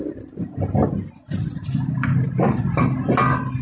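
A handful of scattered light knocks and clinks of metal parts being handled as a VW Golf Mk5's front drive shaft and outer CV joint are worked out of the wheel hub.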